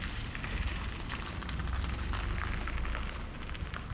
Sound effects > Vehicles
new ford fiesta
Car, Tampere, field-recording